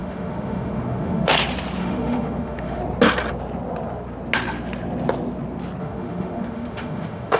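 Sharp pops of a softball being hit and smacking into leather fielding gloves, about five in all a second or two apart, over steady outdoor background noise.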